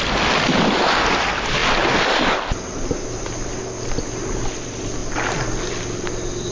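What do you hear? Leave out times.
Water sloshing and splashing close to the microphone in irregular surges, as someone wades through shallow lake water.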